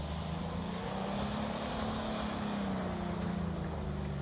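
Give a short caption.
A Hyundai SUV's engine revving up and down over and over as it is driven hard through mud, wheels spinning.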